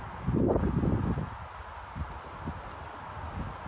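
Wind buffeting the microphone outdoors, with one strong low gust rumble about half a second in, then a quieter steady rumble.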